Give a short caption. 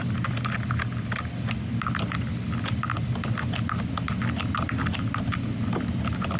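Plastic and metal clicks and clinks as a kids' ride-on car's plastic wheel is fitted onto its metal axle.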